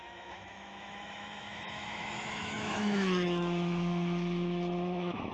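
Rally car driving past at speed, its engine note growing louder as it approaches and dropping in pitch as it passes close about two and a half seconds in. The engine then holds a steady note and stops abruptly about five seconds in, leaving a rough noise.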